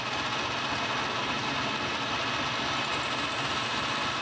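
Clausing metal lathe running steadily, its three-jaw chuck spinning a small turned part, a constant even machine whir.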